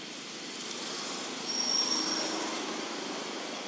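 Steady outdoor background noise that swells slightly toward the middle. A brief high whistle-like tone comes about two seconds in.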